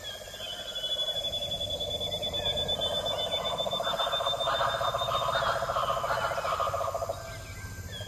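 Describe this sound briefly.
Wildlife documentary ambience played through a TV speaker.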